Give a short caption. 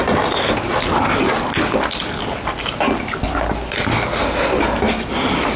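Close-miked eating: chewing, lip smacks and crunching, with frequent sharp, irregular mouth clicks.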